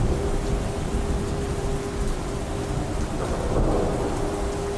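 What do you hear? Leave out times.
Steady rain with rolling thunder.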